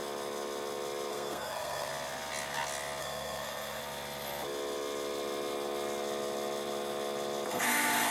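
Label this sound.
3D printer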